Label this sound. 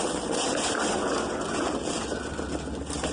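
cat toy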